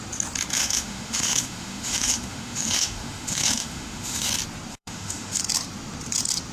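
Kitchen knife peeling the skin off a round green gourd (kaddu), a short rasping scrape with each stroke, about ten strokes. There is a brief break about halfway through.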